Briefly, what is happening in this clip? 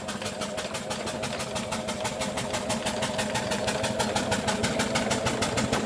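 4-inch scale Fowler live-steam traction engine running along the road, drawing near and passing, with a rapid, even beat that grows steadily louder as it approaches.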